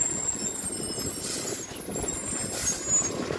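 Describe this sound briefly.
Automated side-loader garbage truck working: the diesel engine runs while the hydraulic lifting arm raises wheelie bins and tips them into the hopper, with clunks and shifting mechanical whines as it works.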